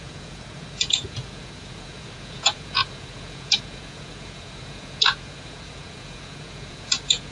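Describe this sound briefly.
Computer mouse buttons clicking now and then, single clicks and quick pairs, against near silence.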